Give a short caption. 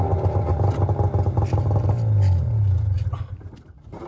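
Snowmobile engine running steadily.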